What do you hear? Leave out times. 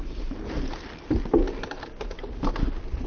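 Mountain bike rolling along a sandy, leaf-covered dirt trail: a steady low rumble from the tyres and wind on the microphone, with scattered rattles and knocks from the bike.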